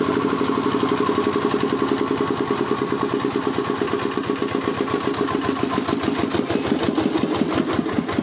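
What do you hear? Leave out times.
Air-cooled single-cylinder Kirloskar diesel engine driving a 5 kVA generator, running steadily.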